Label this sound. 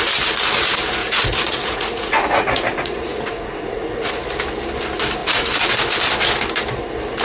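paper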